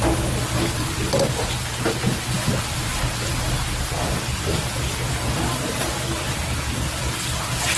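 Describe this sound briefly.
Metal spoon stirring chicken innards and small unlaid eggs simmering in a wide metal wok.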